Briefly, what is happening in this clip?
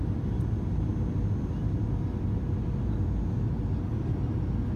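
Steady engine and airflow noise of a passenger airplane in flight, heard inside the cabin: an unbroken low drone with a faint steady hum over it.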